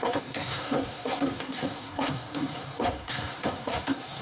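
Spatula scraping and knocking against a metal kadhai while stirring wheat flour roasting in ghee, in short irregular strokes about three a second.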